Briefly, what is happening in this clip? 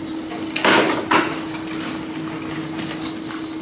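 Small clicks and taps of baby macaques eating jackfruit and handling the pieces on a metal tabletop.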